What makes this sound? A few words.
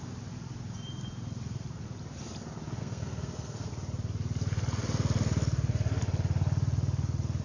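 vehicle engine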